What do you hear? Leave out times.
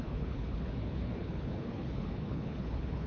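Steady low rumbling background noise, even throughout with no distinct events.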